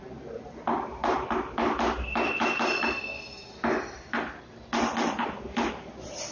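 Chalk writing on a blackboard: a run of short, uneven taps and scratches as letters are stroked on, with a brief thin high squeak of the chalk about two and a half seconds in.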